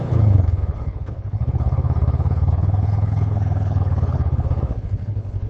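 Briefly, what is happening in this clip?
Kawasaki Ninja 650R parallel-twin engine running at low speed on a gravel road.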